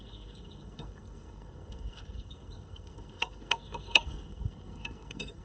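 Knife and fork clinking and scraping against a plate while cutting a grilled steak: a few sharp clinks from about three seconds in, the loudest near the middle. A bird trills faintly now and then.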